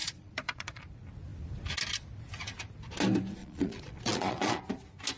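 Irregular sharp clicks and knocks of junk being handled in a trash pile, with a hard white plastic tray lifted and moved about. The loudest knocks come about two and three seconds in.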